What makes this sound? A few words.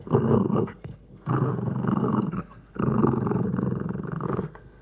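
dog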